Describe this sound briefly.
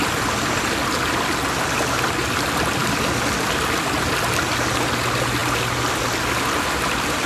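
Small, shallow rocky stream flowing and splashing over stones, a steady water sound with no let-up.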